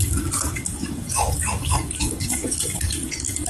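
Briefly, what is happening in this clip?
Raccoons eating at close range: faint, quick chewing and crunching of dry food with many small clicks.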